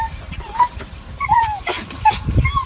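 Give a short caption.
A dog whining.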